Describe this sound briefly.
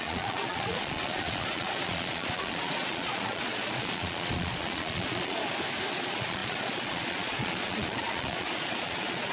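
A wide curtain of many small waterfalls pouring down a cliff face into a pool, making a steady, unbroken rush of falling and splashing water.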